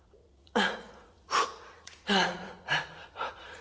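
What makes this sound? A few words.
breathing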